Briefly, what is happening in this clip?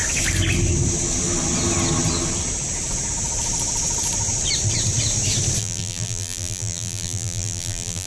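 Steady high-pitched insect drone in dry scrub, with twigs and leaves crackling now and then.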